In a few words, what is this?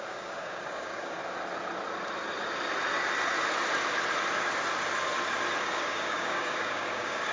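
truck engine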